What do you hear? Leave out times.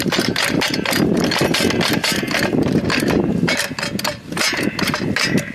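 Metal clinking and clanking of a heavy chain and hook against a steel T-post and a hydraulic floor jack as the hook is moved down the post.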